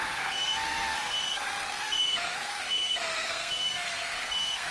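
3-inch FPV quadcopter at rest, its EMAX RS1408 3600KV brushless motors whining at a low idle that wavers slightly in pitch, while its buzzer sounds a short high beep about every 0.8 seconds.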